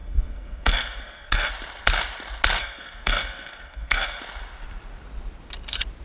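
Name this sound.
shotgun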